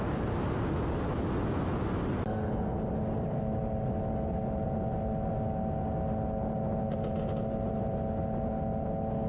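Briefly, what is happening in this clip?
A performance car's engine at full throttle on the highway, under heavy wind rush. It first holds a steady drone.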